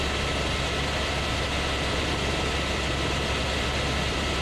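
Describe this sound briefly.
Helicopter cabin noise in flight: a steady rush and low rotor drone.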